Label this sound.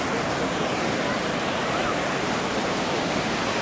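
ocean waves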